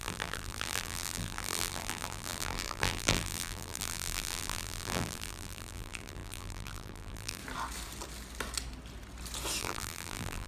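A person eating close to the microphone: slurping and chewing with wet, squishy clicks. The sound cuts off abruptly near the end.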